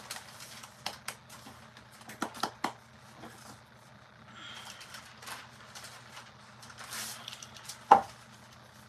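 Scattered light clicks and taps of paintbrushes and paint supplies handled on a workbench, with one sharper, louder knock near the end, over a steady low hum.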